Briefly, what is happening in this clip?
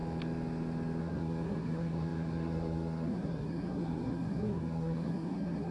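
Cessna 182G Skylane's six-cylinder Continental O-470 engine and propeller running steadily in flight, heard as a steady drone inside the cockpit.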